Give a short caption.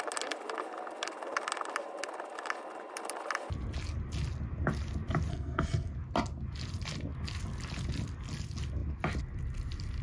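Wooden spoon mixing rice, radish salad and fried egg in a pot: wet squishing and scraping, with sharp taps of the spoon against the pot.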